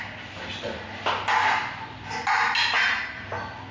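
Hand tin snips cutting a steel metal stud: a series of sharp metallic snips and clanks with a short ring. Near the end the stud clatters as it is set down.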